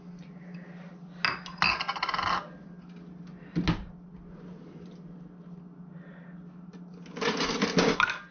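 Kitchen clatter: plastic cups and containers knocking and rattling against a plastic mixing bowl as ingredients are poured in. There are a couple of single knocks and two short bursts of clattering, one about one and a half seconds in and one near the end, over a steady low hum.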